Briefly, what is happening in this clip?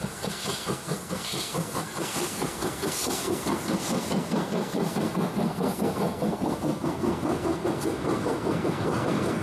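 Steam locomotive working a goods train, its regular exhaust beats growing louder as it approaches.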